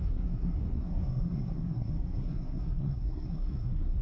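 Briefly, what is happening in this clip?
Steady low engine and road rumble heard from inside the cabin of a Suzuki Mehran on the move.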